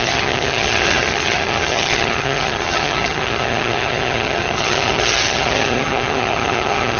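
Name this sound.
machine hum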